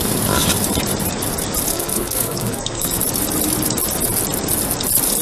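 Stone drinking fountain's spout running a steady stream of water that splashes into the stone trough below.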